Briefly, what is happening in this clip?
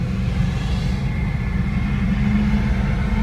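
Steady low hum of a car's engine and road noise heard from inside the cabin.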